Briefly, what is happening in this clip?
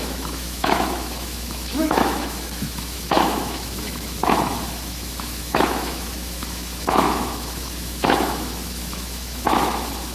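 Tennis rally.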